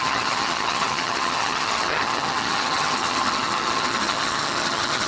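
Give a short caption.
Band sawmill blade cutting through teak: a loud, steady, hissing saw noise.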